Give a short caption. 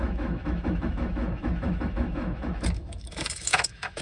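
Starter motor cranking the cold five-cylinder diesel engine of a VW T4 van in a steady pulsing run on a half-flat battery, without the engine firing: the van will not start with only three of its five glow plugs renewed.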